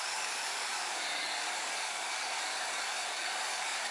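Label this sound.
magnetic drill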